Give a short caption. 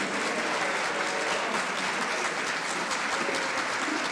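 A group of people applauding, a steady clatter of clapping with voices talking underneath.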